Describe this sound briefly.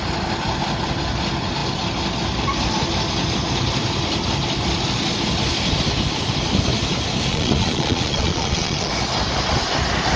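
Case IH 2388 Axial-Flow combine's diesel engine idling steadily.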